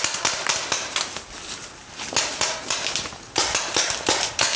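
Paintball markers firing rapid, irregular shots, several pops a second. The firing thins out briefly about two seconds in, then grows denser from about three and a half seconds.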